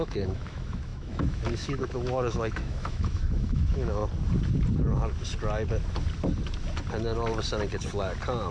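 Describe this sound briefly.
A man talking in bursts over a steady low rumble of wind on the microphone, out on open water.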